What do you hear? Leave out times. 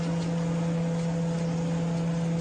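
Cherry harvesting machine running with a steady mechanical hum from its engine and hydraulic drive.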